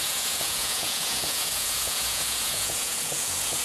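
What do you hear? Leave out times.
Oiled plant-based chicken skewers sizzling steadily on a hot grill, with faint crackling, as the sweet soy sauce brushed on them caramelizes.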